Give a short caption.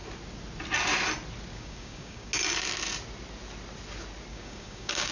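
Small plastic Lego pieces clicking and clattering as they are picked out of a pile and handled, with a few short rustles in between.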